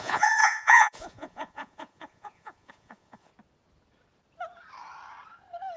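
A man's loud yell of pain as a wax strip is ripped off his leg. It is followed by a rapid run of cackling laughter that fades out over a couple of seconds, then a breathy gasping laugh near the end.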